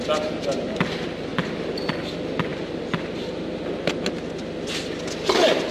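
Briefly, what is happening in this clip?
Tennis ball bouncing and being struck on an indoor hard court: a scattering of sharp ticks over a steady hall hum.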